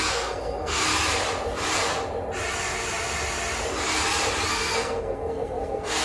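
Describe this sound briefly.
Remote-control toy excavator's small electric motors and gearboxes whining steadily as it drives on its tracks, with frequent sharp clicks.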